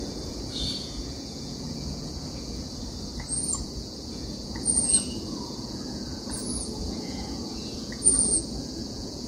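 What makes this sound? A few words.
bird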